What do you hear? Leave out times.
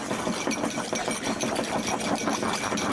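Chemistry-lab glass apparatus bubbling and rattling fast and loudly as it gives off smoke.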